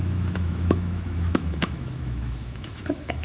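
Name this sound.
handling noise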